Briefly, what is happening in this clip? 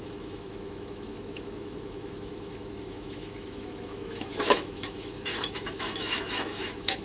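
Steel ladle scraping and knocking against the inside of a pressure cooker while stirring a sizzling tomato and yogurt masala.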